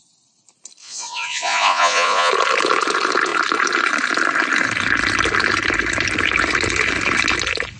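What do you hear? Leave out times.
Tea poured from above into two small glasses, one after the other.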